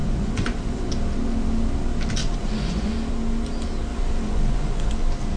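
A handful of scattered sharp clicks from a computer mouse and keyboard being used to edit text, over a steady low hum.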